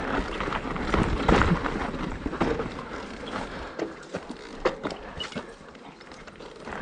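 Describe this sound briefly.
Mountain bike being ridden over a rough dirt trail: tyres running over uneven ground while the bike rattles and knocks irregularly over bumps.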